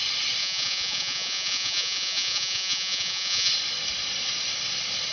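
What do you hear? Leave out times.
Oxygen and MAP-Pro fuel torch flame hissing steadily as it burns down into a homemade Verneuil flame-fusion furnace.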